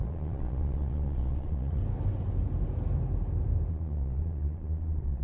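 Steady low rumble of a car driving on a city road, heard from inside the cabin: engine and tyre noise.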